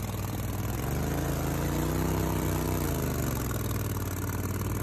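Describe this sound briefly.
Gator-Tail XD surface-drive mud motor, its air-cooled Briggs & Stratton Vanguard V-twin running under heavy load while the prop churns thick mud and vegetation.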